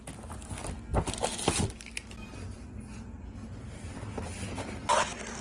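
Paper takeout bag rustling and crinkling for the first two seconds as the food containers are handled, then quieter handling with a brief knock about five seconds in.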